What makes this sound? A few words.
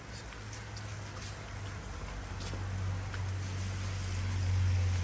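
rain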